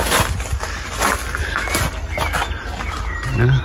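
Footsteps and camera-handling rustle as a man walks with a hand-held camera: a few scattered short clicks over a steady low rumble. A man says "yeah" near the end.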